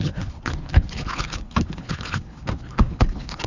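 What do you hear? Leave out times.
Years of packed dirt and debris being scraped and pulled by gloved hands out of an old roof valley.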